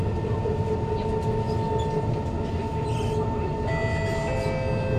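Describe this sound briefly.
Kawasaki Heavy Industries C151 train running, heard from inside the car: its GTO-VVVF traction motors whine in steady tones over the rumble of the wheels on the track.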